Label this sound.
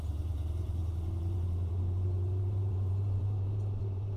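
truck engine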